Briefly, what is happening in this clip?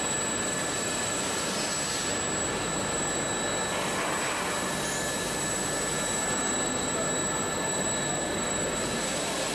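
Plastic corrugated-pipe extrusion line running: a steady, loud whir of the extruder drive motor, corrugator and its cooling blowers, with a thin high whine held over the noise.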